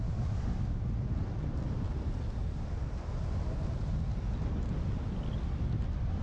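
Wind buffeting a GoPro Hero 8 Black's microphone while skiing downhill, a loud steady low rumble, with skis sliding over packed snow beneath it.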